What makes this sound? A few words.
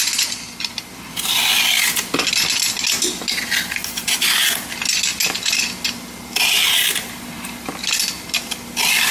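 vegetable peeler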